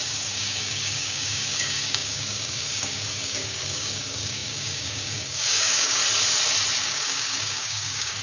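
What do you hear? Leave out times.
Vegetables sizzling as they fry in oil in an aluminium kadai, stirred with a spatula.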